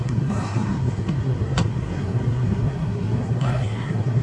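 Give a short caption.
A steady low mechanical hum throughout, with a few brief knocks and rubbery scrapes of hoses being worked off a diesel engine's intake, and a couple of short mutters.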